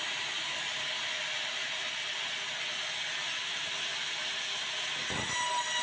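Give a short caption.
Sawmill band saw running as a white meranti log on its carriage is fed through the blade, a steady machine noise.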